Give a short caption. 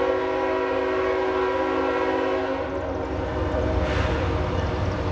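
Diesel freight locomotive's multi-chime air horn blowing long blasts for a grade crossing.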